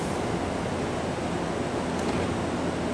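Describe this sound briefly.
Pneumatic sliding doors of a JR West 201 series electric train closing.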